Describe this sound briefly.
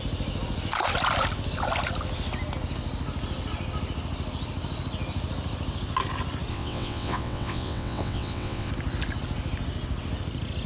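Outdoor rural ambience: birds chirping over and over in short high arching calls, over a steady low background rumble.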